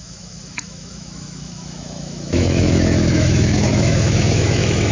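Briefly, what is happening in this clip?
Steady high-pitched insect drone of the forest, over a low hum, broken by three sharp clicks.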